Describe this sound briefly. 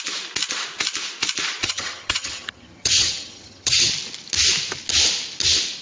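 Rapid semi-automatic fire from a Ruger 10/22 .22LR rifle shooting subsonic ammunition.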